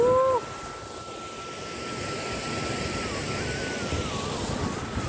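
Steady roar of a rushing river and waterfall below, mixed with wind on the microphone. A short, loud cry that rises and falls comes in the first half second, and a thin whistling tone holds steady over the noise, then wavers up and down near the end.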